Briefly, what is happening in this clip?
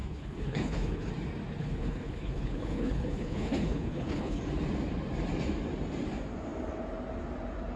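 Moscow metro 81-740/741 Rusich articulated train heard from inside the car while running, with a loud, steady rumble of wheels on rails.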